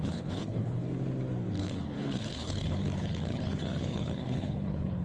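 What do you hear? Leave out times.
Several six-cylinder demolition derby car engines running and revving at once, their pitches rising and falling over one another.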